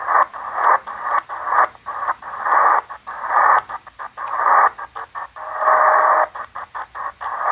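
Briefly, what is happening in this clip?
Tecsun PL-330 shortwave receiver in upper sideband mode giving empty-band static through its speaker while being tuned step by step.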